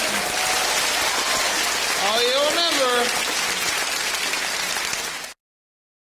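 Audience applauding, with a voice calling out over the clapping about two seconds in. The sound cuts off abruptly just before the end.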